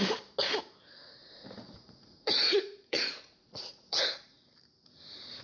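A person coughing repeatedly, about six short coughs that come mostly in pairs, over a faint steady high hiss.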